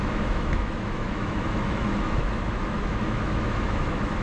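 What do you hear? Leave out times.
Cabin noise inside a Boeing 777-300ER taxiing, its GE90-115B turbofan engines running steadily at low power: a loud, constant drone with a few held tones over a low rumble.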